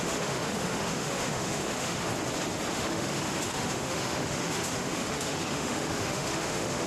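Floodwater rushing, a loud, steady, unbroken roar.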